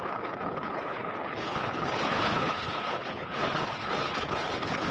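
Sandstorm wind buffeting a phone microphone: a loud, steady rush that swells and eases in gusts, with a thin steady high tone underneath.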